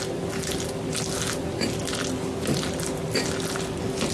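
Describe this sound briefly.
Rice paddle stirring cooked rice in an earthenware kamameshi pot.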